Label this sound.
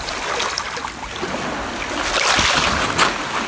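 waves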